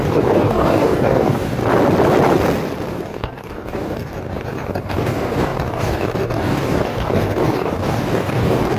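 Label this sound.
wind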